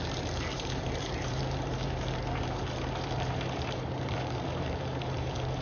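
Boiling water poured in a steady stream from an electric kettle into a stainless steel kidney dish of surgical instruments, to sterilise them. A low steady hum sits underneath.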